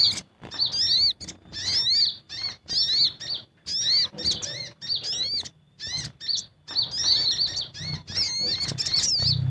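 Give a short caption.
Sunbird lure calls: quick series of sharp, high chirps from sogok ontong and kolibri ninja sunbirds calling noisily.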